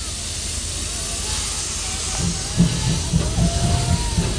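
Steam locomotive CT273 blowing off steam from its open cylinder drain cocks: a loud, steady hiss that starts abruptly just after the beginning.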